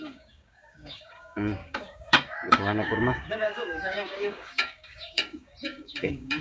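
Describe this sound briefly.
A rooster crowing.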